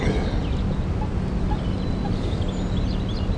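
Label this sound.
bird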